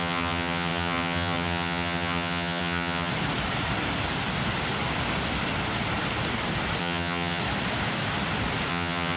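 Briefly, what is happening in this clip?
Leuk waterfall: falling water with a steady, even rush that does not change.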